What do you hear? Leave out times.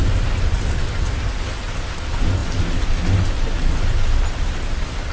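Steady rain falling on a roof, with low rolls of thunder.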